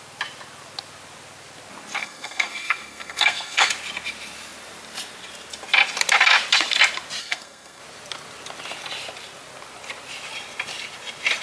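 Light clicks and knocks, bunched in two flurries about one and a half to three and a half seconds in and five and a half to seven seconds in, with a few single ticks between.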